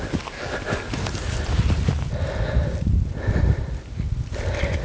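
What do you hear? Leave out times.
Wind gusting on the microphone, an uneven rumble, with rustling and scuffing as people crawl over dry, burnt grass.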